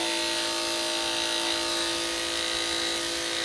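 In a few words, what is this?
hair clippers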